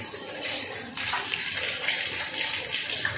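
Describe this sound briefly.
Hot oil sizzling steadily in a frying pan, a continuous hiss with small crackles throughout.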